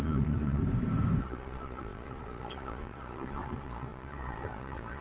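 Steady in-flight cabin noise of a Boeing 787 airliner, heard in the lavatory. A heavy low rumble drops off abruptly about one and a half seconds in, leaving a quieter even hum with a few faint clicks.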